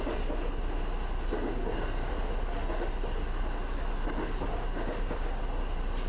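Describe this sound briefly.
Interior noise of an electric train car running between stations: a steady rumble of the wheels on the track with a low hum.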